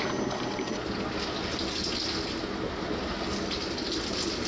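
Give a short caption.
A wooden spoon stirs cooked greens in a pot, with light clicks and scrapes.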